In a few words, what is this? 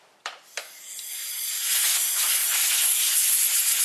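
air blow gun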